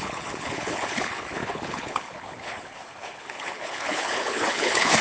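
Dogs splashing through shallow river water, the splashing getting louder near the end as one runs in carrying a stick.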